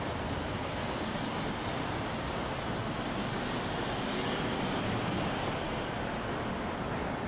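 Steady, continuous noise of road traffic, with no distinct events standing out.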